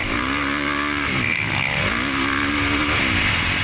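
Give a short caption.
Dirt bike engine revving hard under the rider, its pitch climbing in repeated sweeps and dropping at each gear change as it accelerates along the motocross track, heard from a helmet-mounted camera.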